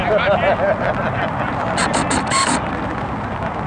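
People near the microphone talking, then a short breathy laugh about two and a half seconds in, over steady outdoor background noise.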